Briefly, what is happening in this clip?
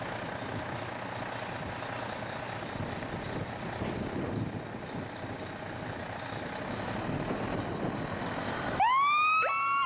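Fire engine pulling out on an emergency call.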